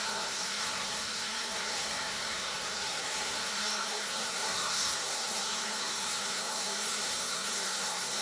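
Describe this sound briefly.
CNC router spindle running steadily while its bit carves into wood: a constant motor hum and whine over the hiss of the cut.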